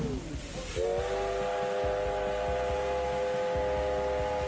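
Steam locomotive's whistle blowing one long, steady blast that starts about a second in and cuts off near the end, over the hiss of escaping steam.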